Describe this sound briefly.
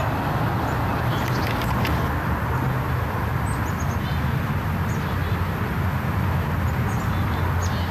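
Outdoor ambience: a steady low rumble with scattered faint, short bird chirps and a few light clicks.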